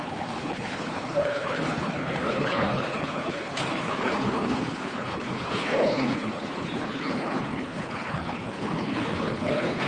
SBG, El Vilar - Granja de cerdos